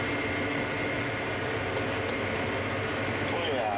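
Tractor engine running steadily under tillage load at about 2,000 rpm, heard from inside the cab as an even drone with a faint, steady high tone. A brief voice sounds near the end.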